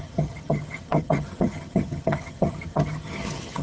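Dry-erase marker writing on a whiteboard: a run of short strokes, about three a second.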